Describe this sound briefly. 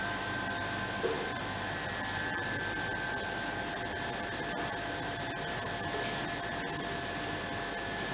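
Aquarium filtration equipment running: a steady hiss with a constant hum.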